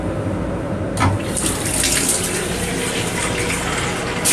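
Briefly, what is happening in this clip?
Lavatory sink faucet in an M7 railcar running in a thin stream, with a few sharp clicks.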